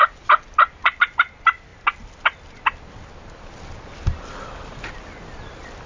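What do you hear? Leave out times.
Turkey yelping.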